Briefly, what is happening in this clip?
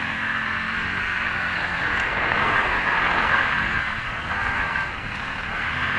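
Yamaha Grizzly 550 ATV's single-cylinder four-stroke engine running under load on a trail ride, its pitch rising and falling with the throttle. A higher whine climbs and drops with it as the quad speeds up.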